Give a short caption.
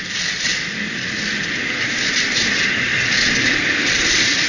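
Skis carving and scraping over packed snow in a run of turns, the hiss swelling with each turn, over a low rumble of wind on the microphone.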